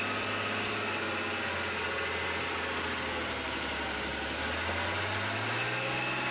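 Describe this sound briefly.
Unic 75 PC 4x4 fire truck's engine running loudly as the truck drives over rough off-road ground.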